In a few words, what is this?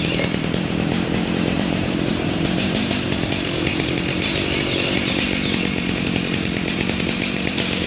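chainsaw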